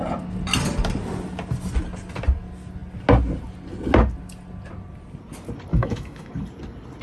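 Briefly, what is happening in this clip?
Glass baking dish and oven rack clattering as the dish is lifted out of the oven and set down on a wooden table: a few sharp knocks.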